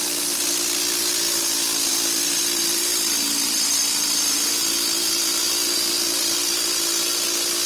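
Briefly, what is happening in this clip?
Cordless impact driver running steadily under load, hammering a nut down a greased threaded rod to draw a tire-block installation halo tool into an ATV tire.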